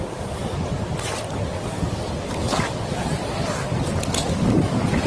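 Steady low wind rumble on the microphone, with water sloshing and dripping near the end as a fishing magnet on a rope is pulled up out of the canal.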